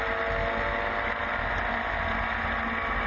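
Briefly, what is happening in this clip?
Classic racing sidecar outfit's engine heard onboard at racing speed.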